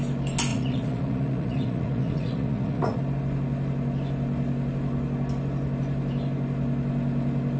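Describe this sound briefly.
A fork beating an egg mixture in a plastic bowl.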